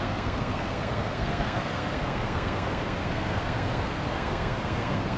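A waterfall's falling water, heard as a steady, even rush of noise.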